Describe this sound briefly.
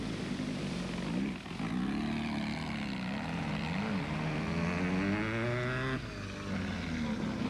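Off-road racing car engines revving up and down through the gears as the cars drive through a water splash, with a hiss of spraying water. The engine note shifts abruptly several times as different cars take over.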